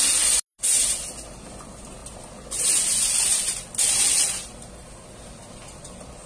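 Water pouring from a cup into a pot of rice, a steady hiss that cuts off abruptly about half a second in. Then aluminium foil crinkling in three short bursts as it is wrapped around the cooking pot.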